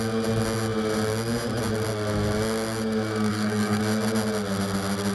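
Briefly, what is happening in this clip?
Tricopter's three brushless motors and propellers buzzing in flight, heard from a camera mounted on the craft.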